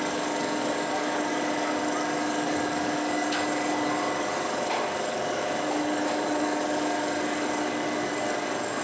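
Fairground wheel ride's drive machinery running with a steady mechanical hum and whine, and a few light clicks near the middle.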